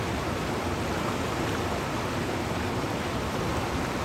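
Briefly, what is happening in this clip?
River water rushing through rapids: a steady, even rush of water noise.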